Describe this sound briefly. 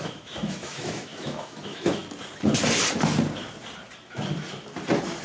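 Cardboard boxes of sky-shot fireworks being slid and set down into a cardboard carton: cardboard scraping on cardboard, with several dull knocks as boxes land.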